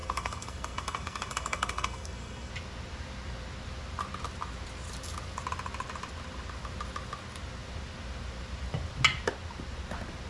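A metal measuring spoon scraping and clicking inside a small spice jar, in quick runs of tiny ticks, as cream of tartar is scooped out. A sharper knock comes near the end.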